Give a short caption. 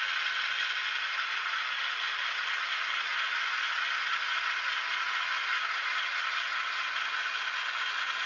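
Diesel locomotive sound from an ESU LokSound V5 Micro decoder in an N scale GE Dash 8-40BW, played through a 9 mm × 16 mm sugar-cube speaker, so the engine sound comes out thin and rattly with no deep bass. It runs steadily while the model moves along the track.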